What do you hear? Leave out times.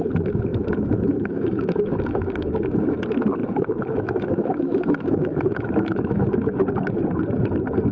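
Underwater ambience from a submerged camera: a steady, muffled wash of moving water with faint scattered clicks.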